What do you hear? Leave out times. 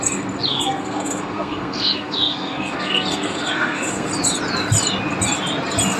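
Small birds chirping faintly: short, high, falling chirps scattered irregularly, several close together at times, over a steady faint hiss.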